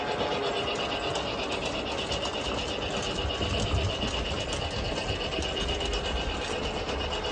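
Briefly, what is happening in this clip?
Small electric motor of a battery toy train whirring steadily as it runs round a plastic track, getting a little louder and softer as it passes nearer and farther away.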